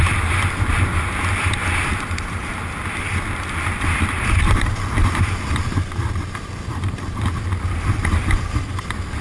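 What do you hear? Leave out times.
Skis hissing and scraping over snow on a fast downhill run, with wind rumbling on the microphone and several sharp knocks as the skis ride over bumps.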